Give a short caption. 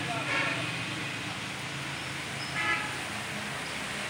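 Heavy rain falling steadily on a road: a continuous hiss.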